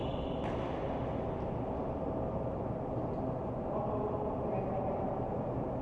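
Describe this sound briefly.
Steady rumbling room noise of an indoor badminton hall during play.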